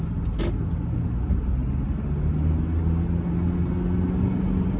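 Honda CR-V's four-cylinder engine and road noise heard from inside the cabin while driving, a steady low hum. The engine runs smoothly without misfiring on newly fitted spark plugs.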